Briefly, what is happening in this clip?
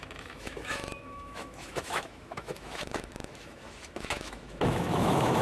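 Skateboard sounds on concrete.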